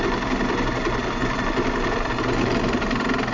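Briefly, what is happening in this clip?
Electric drills boring out the ball joint rivets on a steel suspension upper control arm.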